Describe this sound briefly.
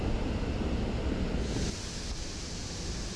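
Steady rushing roar of a large waterfall, with wind buffeting the microphone.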